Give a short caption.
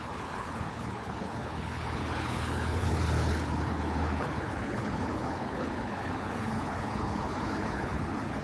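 Steady city street traffic.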